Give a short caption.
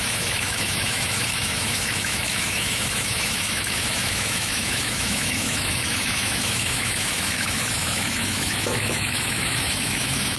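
Steady, even hiss like rain or running water, with no distinct events apart from two faint ticks.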